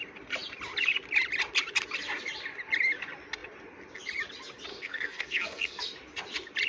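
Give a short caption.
Caged budgerigars chattering: dense runs of short chirps and warbles, coming in bursts with brief lulls.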